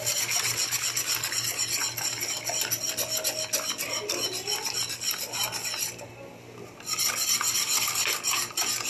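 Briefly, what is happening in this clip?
Whisk scraping and rubbing against the pot while cream is whisked into hot tomato soup. It goes in stretches.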